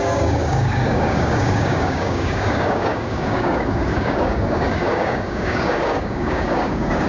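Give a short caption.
Fast intermodal freight train at about 70 mph.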